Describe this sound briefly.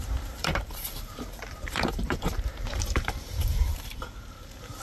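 Large rocks being lifted and set against a cinder-block wall by hand.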